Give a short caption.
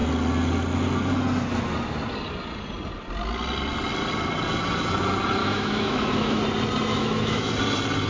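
Wheel loader's diesel engine working.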